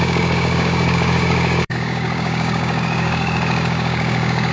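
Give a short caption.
Drone X Pro quadcopter's motors and propellers whining steadily, picked up by its own onboard camera. The pitch wavers up and down a few times late on, with a sudden short break in the sound.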